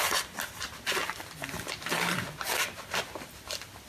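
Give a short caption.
Wrapping paper crinkling and rustling in quick irregular crackles as a small dog noses and tugs at it.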